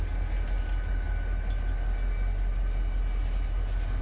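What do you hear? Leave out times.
Freight train hauled by diesel locomotives, including EMD SD60s, passing close by.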